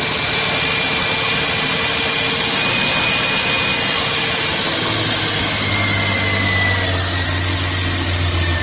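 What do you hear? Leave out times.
Suzuki Multicab's carbureted F6A 12-valve three-cylinder engine at idle, hunting.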